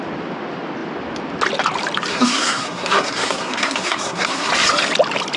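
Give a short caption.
Water splashing and sloshing, irregular and close, over a steady rushing background.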